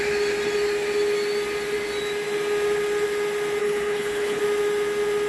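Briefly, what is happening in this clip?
A Caltrain train passing close by, its wheels and cars rumbling and clattering over the rails.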